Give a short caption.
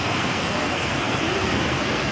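Steady, unbroken rush of a large waterfall on the Genesee River, the noise of falling water heard close to the falls.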